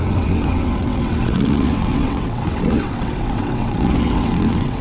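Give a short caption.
A motor vehicle's engine running and revving up and down, its pitch rising and falling.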